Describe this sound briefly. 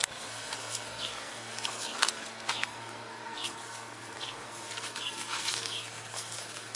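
Short, high bird chirps now and then over a steady low hum.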